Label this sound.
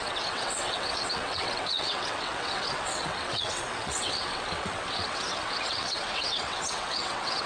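bird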